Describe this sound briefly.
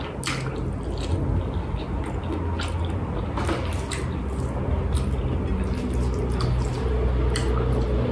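Chewing and eating by hand: soft wet squishes and scattered sharp mouth clicks as rice and sautéed broccoli are chewed, over a steady low hum.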